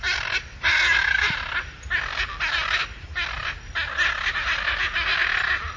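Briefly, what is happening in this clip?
A group of parrots giving harsh, squawking calls, many overlapping in quick succession.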